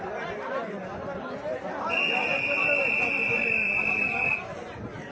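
Referee's whistle blown in one long steady blast of about two and a half seconds, starting about one and a half seconds in, after a tackle ends a kabaddi raid. Crowd chatter and shouting runs underneath.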